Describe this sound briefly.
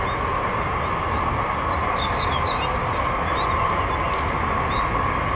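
Boeing B-52H Stratofortress's eight Pratt & Whitney TF33 turbofans whining steadily at low power as the bomber rolls out and taxis.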